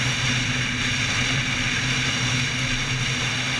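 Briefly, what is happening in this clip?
Motorcycle running at a steady cruising speed, with wind rushing over the bike-mounted camera.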